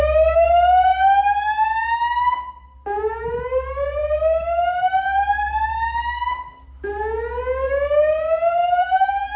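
Fire alarm speaker-strobes (System Sensor SPSR) on a Notifier NFS2-3030 voice evacuation system sounding the slow whoop evacuation tone, the signal that alternates with the recorded evacuation message. Each whoop is a tone sweeping upward for about three and a half seconds, cuts off, and starts again every four seconds.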